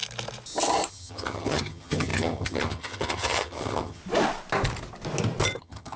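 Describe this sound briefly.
Workshop tools and hardware being handled: a run of short clatters, clicks, knocks and metal scrapes.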